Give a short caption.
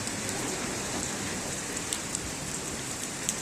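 Steady light rain falling on wet pavement.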